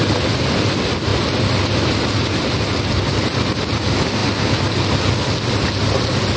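Heavy rain pouring down steadily on a paved street and roofs, with runoff streaming off the eaves: a loud, even hiss that does not let up.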